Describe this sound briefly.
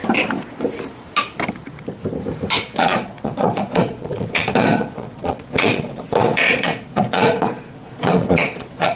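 Fuel pump and sending unit assembly being worked down into a metal fuel tank's opening by hand: irregular clicks, knocks and rattles of plastic and metal parts bumping against the tank and its openings.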